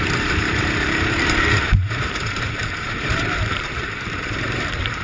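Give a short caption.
Racing kart's engine running under load on an ice track, heard onboard, its pitch rising and falling with the throttle over a steady rush of wind and tyre noise.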